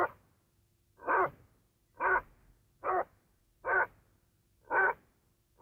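A dog barking in a steady series of short single barks, about one a second, seven in all.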